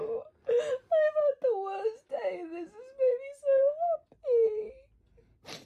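A woman crying with joy: high, wavering tearful wails and whimpers with no words, which stop near the end.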